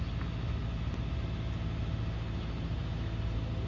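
Steady low rumble of idling vehicle engines, with no crossing-bell strikes.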